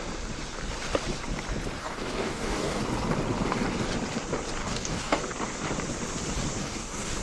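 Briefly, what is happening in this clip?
Mountain bike riding fast down a dirt forest singletrack: a steady rush of tyres on dirt and wind on the microphone, with knocks and rattles from the bike over the rough trail.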